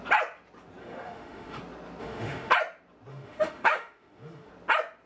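Dog barking in play: short, sharp barks, one about half a second in, then a quick run of barks through the second half.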